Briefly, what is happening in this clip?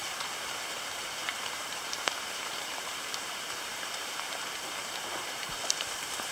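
Rain easing off in woodland: a steady soft hiss of rain on the leaves, with scattered sharp drips of single drops.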